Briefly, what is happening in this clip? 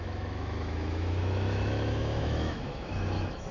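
Honda CG 160 Fan motorcycle's single-cylinder four-stroke engine running while riding through city traffic. The engine note rises and falls as it speeds up and slows.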